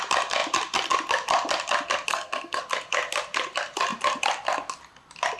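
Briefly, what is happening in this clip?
A metal fork beating raw eggs in a plastic cup.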